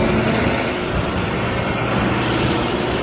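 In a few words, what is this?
excavator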